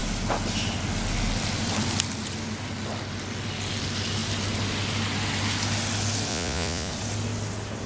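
Heavy road-construction equipment engines running with a steady drone; a deeper rumble drops away about a second in.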